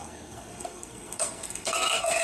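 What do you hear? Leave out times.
Metal fork scraping and clinking inside a tin can, digging out the last of the corned beef hash.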